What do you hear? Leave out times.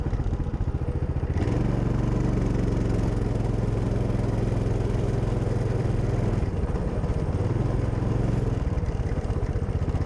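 Coleman Mini Bike 200's small single-cylinder four-stroke engine running as the bike rides along a rough trail.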